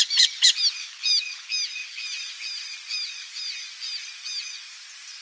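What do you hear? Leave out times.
Bird calls.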